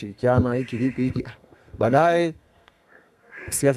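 Only speech: a man talking in Swahili into press microphones, with one long drawn-out syllable about two seconds in and a short pause after it.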